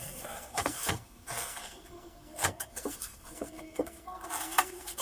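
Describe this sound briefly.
Thin plywood drawer box being handled on a workbench: scattered knocks and taps of wood on wood, with rubbing and scraping in between.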